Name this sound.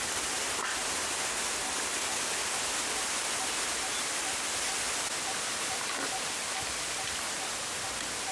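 ambience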